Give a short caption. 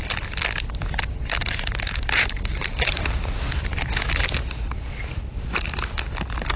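Plastic sausage packaging being opened and crinkled by hand, in clusters of short crackles, over a steady low rumble.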